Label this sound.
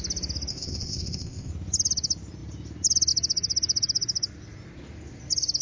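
sunbird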